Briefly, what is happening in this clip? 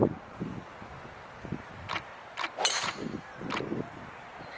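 A golf driver striking a teed-up ball.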